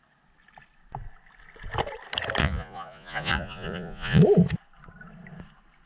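Water splashing and gurgling around a GoPro as a snorkeler moves from the lake surface to underwater. There is a string of irregular splashes, the loudest about four seconds in, then a fainter, muffled underwater noise.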